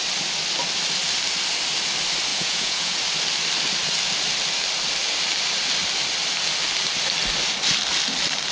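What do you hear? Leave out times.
Sliced milk cap mushrooms hitting a hot oiled frying pan on a portable gas stove.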